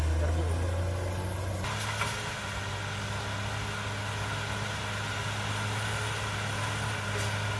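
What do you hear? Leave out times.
CAT D6R XL crawler bulldozer's diesel engine running under load as the blade pushes earth and rock.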